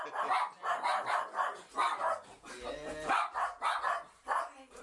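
Dogs barking over and over in quick runs of short barks, with voices in between.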